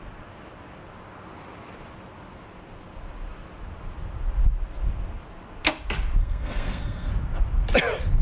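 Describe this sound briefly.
A single compound bow shot.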